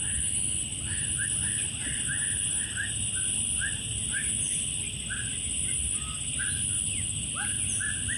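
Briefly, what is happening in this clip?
Dusk chorus of calling animals by a stream.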